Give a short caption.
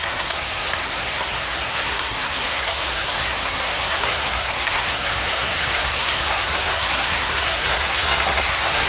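Steady rain falling: an even hiss of water with scattered drop ticks, slowly growing louder.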